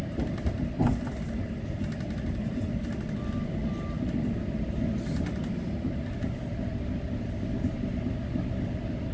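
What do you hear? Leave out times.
Electric narrow-gauge passenger train running downhill, heard from inside the driver's cab: a continuous low rumble of wheels on rail and running gear, with scattered knocks and clicks from the track.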